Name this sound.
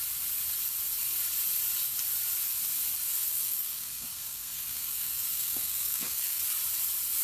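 frying steak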